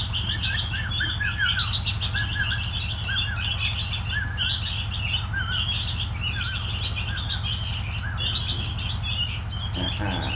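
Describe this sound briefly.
Young sooty-headed bulbuls chirping non-stop in a dense chorus of high, rapid chirps while being hand-fed, with short repeated lower chirp notes among them.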